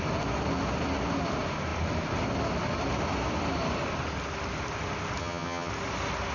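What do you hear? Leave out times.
Heavy truck's diesel engine pulling a side-lifter trailer away.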